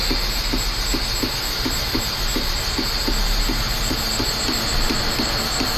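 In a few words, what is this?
3D printer extruder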